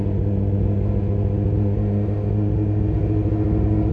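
Sportbike engine idling steadily, its pitch unchanging.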